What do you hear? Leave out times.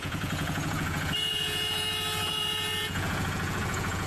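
Miniature park train's engine running as the train moves off, with its horn sounding in several blasts.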